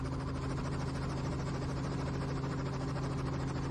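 Small helicopter's engine and main rotor running while it sits on the ground, heard from inside the cabin: a loud, steady drone with a fast, even beat from the rotor.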